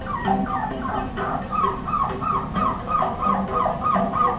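Shetland sheepdog puppy whimpering in a quick run of short, high yips, about three a second, each falling in pitch, stopping near the end. It plays through a laptop speaker.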